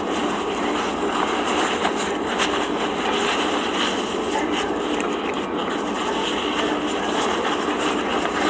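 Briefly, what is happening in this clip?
Light, irregular crinkling and rustling as a paper napkin is crumpled and handled, over a steady background hum.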